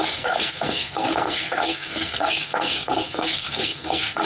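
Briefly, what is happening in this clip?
A metal spoon stirring and scraping roasting chana dal, urad dal, peppercorns and dried red chillies around an aluminium kadai.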